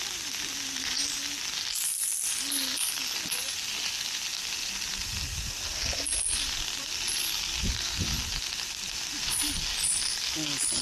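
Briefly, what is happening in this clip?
Skewered pork rolls sizzling steadily in a steel frying pan over a small fire stove as they are turned with chopsticks.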